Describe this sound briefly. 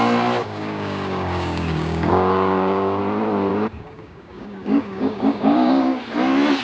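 Rally cars, among them a Mercedes 190 and a Ford Escort Mk2, passing flat out one after another on a loose gravel stage. Each engine revs hard, its pitch climbing and dropping with gear changes and throttle lifts.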